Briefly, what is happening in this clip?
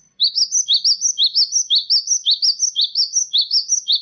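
Kolibri wulung sunbird singing.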